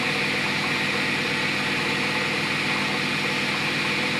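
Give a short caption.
Metal lathe running steadily with a constant machine whine and hum from its motor and gear drive while a tool turns a small steel pin held in the chuck.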